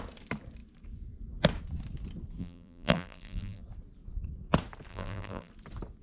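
Sharp knocks of wood being struck, five separate hits at uneven gaps over a low steady rumble.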